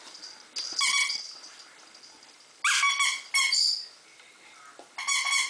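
A dog's squeaky toy being chewed and bitten by a Papillon: four short, high, clear squeaks, the second and third close together.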